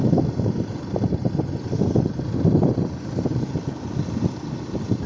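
Low, irregular rumble of wind buffeting a phone's microphone while it is carried along, rising and falling in gusts.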